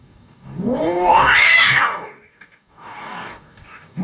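Domestic cat yowling at its own reflection in a mirror: one long drawn-out call that rises and then falls in pitch. A softer breathy sound follows about three seconds in, and a second yowl begins near the end.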